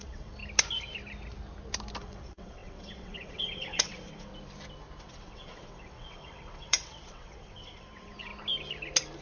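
Four sharp snaps a few seconds apart as guava stems are severed from the branch during picking, with short chirps near them and a faint steady low hum.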